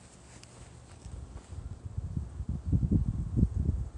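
Wind buffeting the phone's microphone, starting quiet and building after about two seconds into irregular low rumbling gusts.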